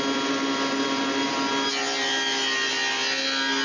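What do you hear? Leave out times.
Table saw running steadily while its blade cuts a dado across a solid black walnut board in repeated side-by-side passes.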